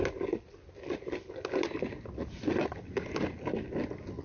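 Hand-pumped backpacking water filter being worked by hand, its pump handle giving a series of short, irregular clicks. The filter is not drawing properly: water rises only partway up the intake hose and stops.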